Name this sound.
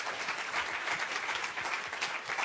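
applause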